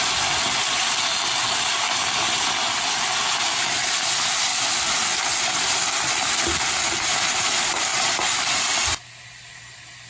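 Liver pieces with sliced tomato and onion frying in a nonstick wok, sizzling steadily, with a few sharp clicks shortly before the end. The sizzle cuts off suddenly near the end, leaving faint room tone.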